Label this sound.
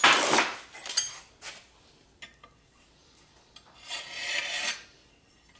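scriber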